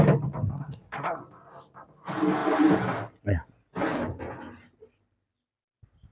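A painted sheet-metal lid handled and slid over a square metal wax-melting trough: a few separate scraping rasps and a short dull knock, stopping about five seconds in.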